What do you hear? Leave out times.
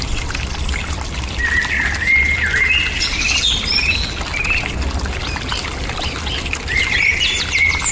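Birds chirping over and over, with water pouring from a miniature water pump's spout into a small pond.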